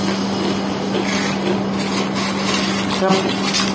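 Crispy banana chips being chewed with the mouth closed: faint, scattered crunches over a steady low hum.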